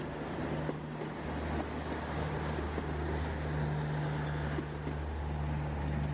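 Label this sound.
train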